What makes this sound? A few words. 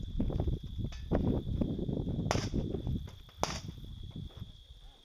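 gunshot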